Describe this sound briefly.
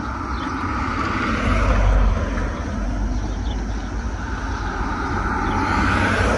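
Cars passing on the road one after another.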